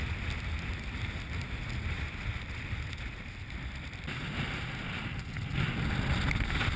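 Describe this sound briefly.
Strong mountain wind buffeting the camera's microphone.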